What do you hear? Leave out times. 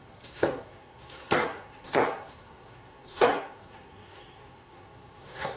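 A kitchen knife chopping an onion on a cutting board.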